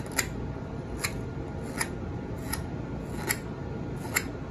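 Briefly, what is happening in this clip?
Carpenter's axe taking light shaping cuts on a pine spoon blank.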